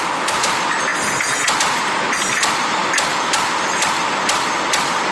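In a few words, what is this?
machine gun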